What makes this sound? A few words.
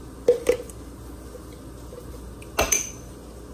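spoon and jar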